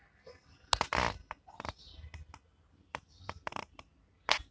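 A sheet of paper handled close up: short crinkles and scrapes of fingers on the paper, the loudest a rustle about a second in and another brief one near the end.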